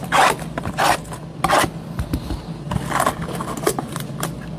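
A 2024 Topps Chrome baseball blaster box being torn open and its packs pulled out by hand: a run of short ripping and scraping strokes of cardboard and wrapper, with one sharp click near the end.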